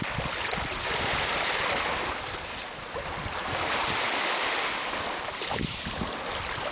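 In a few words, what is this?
waves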